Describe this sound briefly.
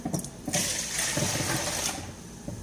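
A couple of loud knocks.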